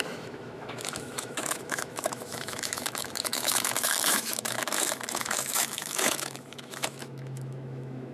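Foil wrapper of a 2014 Topps Tribute baseball card pack crinkling as it is opened by hand, loudest about halfway through and stopping about a second before the end.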